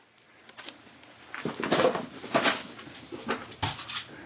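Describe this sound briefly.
A dog making short vocal sounds, with irregular scuffles and knocks of movement, while chasing a laser pointer dot across a carpeted floor.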